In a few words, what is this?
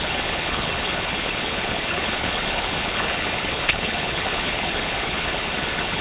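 recorder hiss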